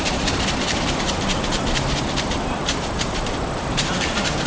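Airsoft guns firing in the distance: a rapid, irregular patter of sharp clicks, several a second and bunched at times like short bursts, over steady background rumble.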